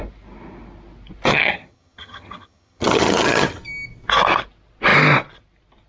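A person's short, breathy huffs and sharp exhales, six separate bursts, the loudest about one and a half and three and a half seconds in, one with a sneeze-like sound.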